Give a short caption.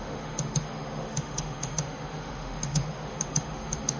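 Computer keyboard and mouse clicks while working in 3D modelling software.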